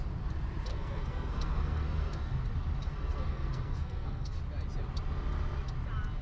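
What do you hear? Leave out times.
Steady low road rumble of a moving car heard from inside the cabin, with scattered light clicks.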